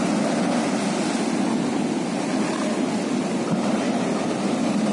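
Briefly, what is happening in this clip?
Heavy storm surf, raised by a passing hurricane, breaking over shoreline rocks.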